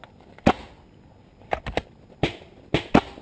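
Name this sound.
paintball marker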